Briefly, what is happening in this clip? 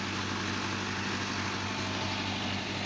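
Mahindra Arjun 605 DI tractor's diesel engine running steadily under load, driving a rear-mounted rotary banana mulcher that shreds banana plants and churns the soil.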